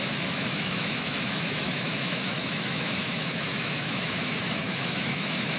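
Heavy rain pouring down and floodwater rushing along a road, a steady, even rushing noise with no pauses.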